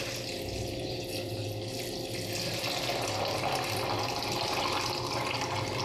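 Chicken broth poured from a mug into a blender jar of peanuts and chiles: a steady stream of liquid splashing into the jar.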